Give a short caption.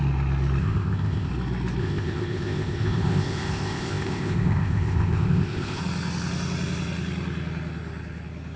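A motor vehicle's engine running. Its note holds steady for stretches and shifts up or down in steps.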